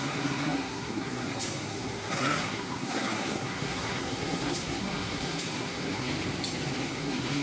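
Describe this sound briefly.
Diesel locomotive hauling a passenger train pulls into the station, its engine drone growing steadily louder as it approaches.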